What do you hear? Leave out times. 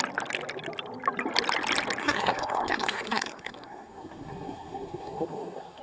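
Muffled underwater sound of scuba divers' regulators.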